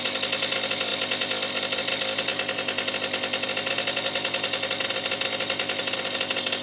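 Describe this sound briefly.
Stella moped's single-cylinder engine running steadily at an even speed, with a fast, regular beat.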